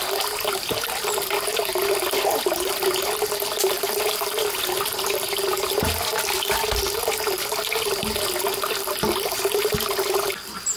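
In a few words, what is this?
running water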